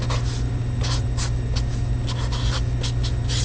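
Felt-tip marker writing on paper: a string of short, separate strokes as letters and symbols are drawn, over a steady low hum.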